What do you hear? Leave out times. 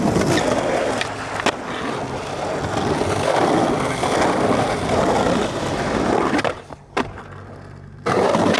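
Skateboard wheels rolling on concrete and asphalt, with sharp tail pops, trucks grinding along rails and ledges, and board landings clacking.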